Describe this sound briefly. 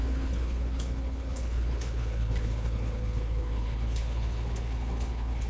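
Diesel engine of a Sumitomo SH long-reach excavator running steadily under working load, its note swelling and easing as the boom works.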